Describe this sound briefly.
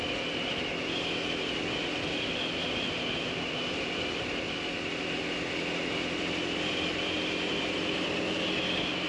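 Motorcycle engine running steadily at cruising speed, with wind and road noise over the helmet or bike camera.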